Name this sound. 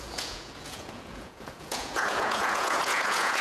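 applause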